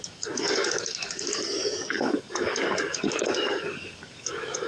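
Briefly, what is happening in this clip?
Large spinning fishing reel clicking in fast runs of ticks as line is wound in and given while a hooked fish is played.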